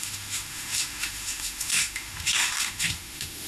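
Tissue paper being folded and pressed by fingers around a small wooden model aeroplane: faint crinkling and rustling, with a few louder crackles about one and a half and two seconds in.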